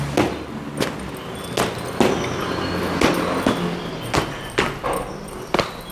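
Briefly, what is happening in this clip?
Footsteps of hard-soled shoes on a hard floor.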